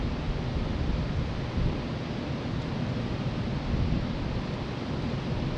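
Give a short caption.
Steady rushing air noise with uneven low rumbling as air buffets the microphone.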